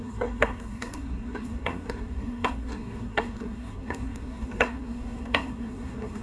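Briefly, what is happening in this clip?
Small metal clicks from a tool turning the height-adjustment studs of an electric guitar's wraparound bridge, lowering the bridge to set the string action.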